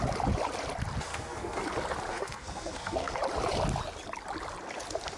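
Water sloshing and splashing around a moving kayak, with wind buffeting the microphone.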